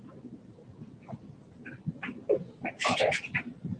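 Writing strokes on a board: a few faint short strokes from about two seconds in, then a quick run of louder, sharper strokes near the end.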